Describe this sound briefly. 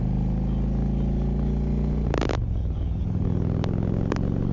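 Motorcycle engine pulling through the gears while riding in traffic.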